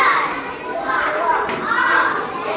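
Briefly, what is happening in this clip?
Many young children's voices at once, high-pitched and overlapping.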